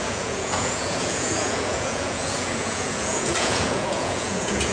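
Electric 1:10 radio-controlled touring cars racing on a carpet track, their motors whining high and rising and falling as they speed up and brake. About three and a half seconds in there is a sharp clack, typical of a car striking a kerb or barrier.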